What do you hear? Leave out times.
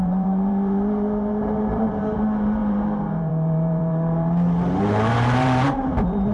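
Turbocharged four-cylinder engine of a 900 hp Mitsubishi Lancer Evolution, heard from inside the cabin on a hard acceleration run. The revs climb in long sweeps with abrupt drops at the gear changes.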